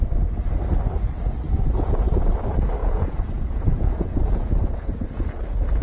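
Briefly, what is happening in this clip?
Wind buffeting the camera microphone during a fast e-mountain bike ride, over the steady rumble of knobby tyres on a dirt and gravel road. It runs without a break and is loud.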